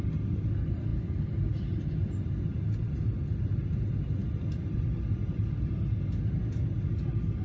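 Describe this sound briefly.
Airliner cabin noise on a low approach: a steady, loud low rumble of the jet engines and airflow.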